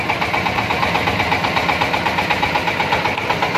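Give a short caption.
24 hp diesel drive engine of a mobile rice mill running steadily, with a rapid, even beat.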